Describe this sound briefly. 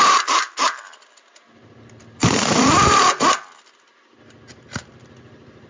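Pneumatic impact wrench loosening truck wheel nuts.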